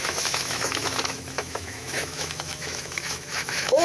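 Brown paper bag rustling and crinkling faintly as it is handled, with scattered small crackles.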